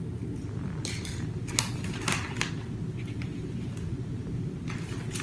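Calico cat grooming herself, her tongue rasping across her fur in short, faint licks: a cluster of strokes around the middle and a few more near the end.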